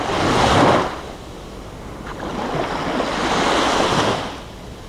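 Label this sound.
sea waves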